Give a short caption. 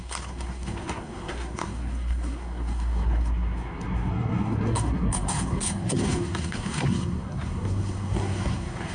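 Labrador puppies wrestling and scuffling on artificial turf: soft scuffs and scattered taps.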